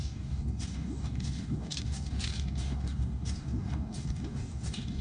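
Water lapping and gurgling against a boat hull over a low steady rumble, with scattered small clicks and rustles of a caught bass and its lure being handled.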